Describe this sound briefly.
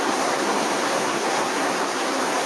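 River water rushing and splashing around a sit-on-top kayak running through riffles and small rapids, heard close up from a camera mounted on the kayak; a loud, steady rush with no letup.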